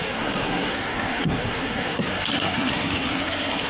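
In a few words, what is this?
computer keyboard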